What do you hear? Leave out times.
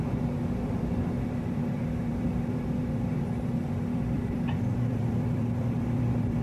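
A steady low mechanical hum.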